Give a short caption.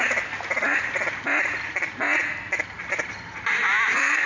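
Mallard quacking.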